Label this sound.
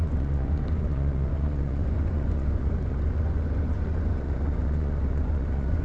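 boat engine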